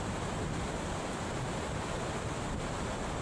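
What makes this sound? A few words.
weir water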